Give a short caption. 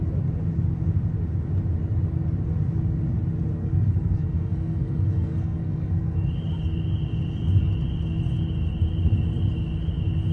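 Ferry's engines and machinery running steadily, heard from the open deck: a low rumble with a steady hum.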